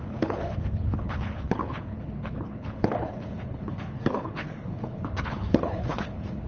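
Tennis rally on a clay court: five sharp racket-on-ball hits a little over a second apart, with lighter scuffs and steps of tennis shoes on the clay between them.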